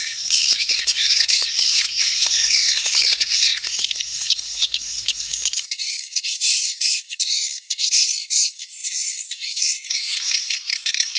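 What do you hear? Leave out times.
Swiftlet lure call: a dense, continuous chatter of many swiftlets chirping, mixed with wing flapping, blended from recordings of swiftlets at their roost.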